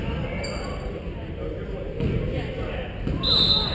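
A referee's whistle blown once, short and loud, near the end, over the chatter of a gym and a basketball bouncing on the hardwood floor.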